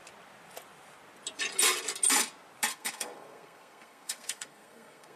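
A small wooden box with a metal latch, mounted on a tree trunk, being shut and fastened: a clatter of clicks and rattles about one and a half seconds in, then several sharper single clicks over the next two seconds.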